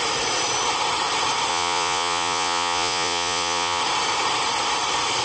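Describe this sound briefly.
Vacuum extractor motor running steadily at full power, a loud, unchanging rushing whir.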